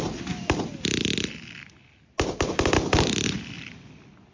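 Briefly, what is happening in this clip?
260-shot 'The Admiral' consumer firework cake firing.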